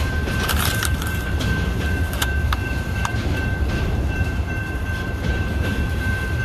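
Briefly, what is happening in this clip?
Cars of an intermodal container train rolling by on steel wheels.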